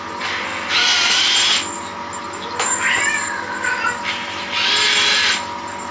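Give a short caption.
Kittens mewing, short high calls that rise and fall, between whirring bursts from a remote-controlled spider robot toy's small motors.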